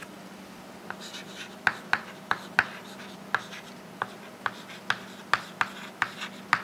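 Chalk writing on a chalkboard: a string of sharp, irregular taps and short scratches as letters are written, over a steady low hum.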